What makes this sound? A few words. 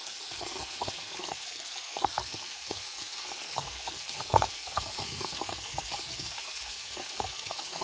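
stream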